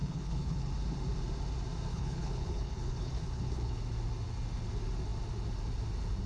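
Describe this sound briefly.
Porsche 986 Boxster with a swapped-in V8 engine, driven on the road: the engine note climbs and drops several times as it accelerates and shifts, holding steady in between. The engine is uncovered and far too loud.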